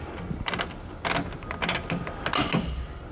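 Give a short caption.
Scattered sharp metal clicks of a torque wrench, set to 175 foot-pounds, ratcheting and clicking as the shear bar bolts are tightened to torque. There are quiet gaps between the clicks, and they come in a quicker run of small clicks later on.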